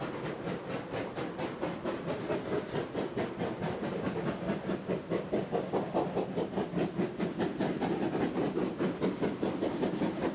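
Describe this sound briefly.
Two steam locomotives double-heading a train and working hard: a rapid, overlapping run of exhaust beats from both chimneys, with the clatter of the train, growing louder as it comes closer.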